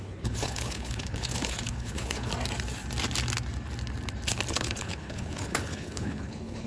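Plastic bag of frozen fries crinkling and rustling as it is handled and put into a plastic shopping basket, starting about half a second in, with many sharp crackles, over a steady low hum.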